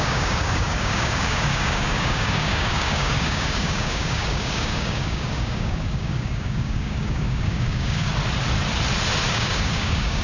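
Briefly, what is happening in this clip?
Ocean surf washing onto a beach, the hiss of the water swelling and fading as waves come in, over a constant low rumble of wind on the microphone.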